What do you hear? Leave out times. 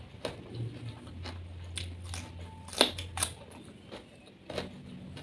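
Close-up eating sounds: small wet mouth clicks.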